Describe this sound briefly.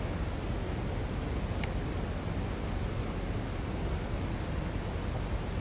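Insects buzzing steadily in a high pitch.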